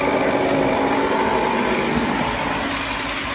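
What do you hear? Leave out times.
Model Re 4/4 IV electric locomotive and its coaches running around a model railway layout.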